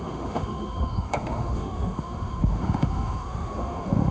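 Electric fishing reel winding in line under load, a steady high whine that wavers slightly in pitch as the strain changes, over wind and wave noise.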